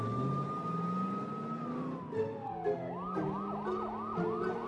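Police car siren: a long wail that rises slightly and then falls about two seconds in, then switches to a fast yelp of rising-and-falling sweeps, about three a second.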